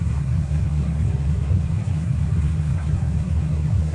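A loud, steady low rumble with nothing clear above it.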